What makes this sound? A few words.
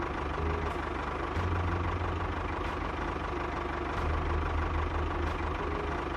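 small motor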